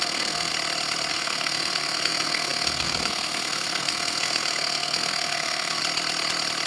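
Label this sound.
chainsaw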